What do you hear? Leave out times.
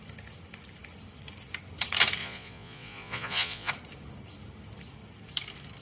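Budgies pecking and cracking millet seed: faint, irregular small clicks and crunches.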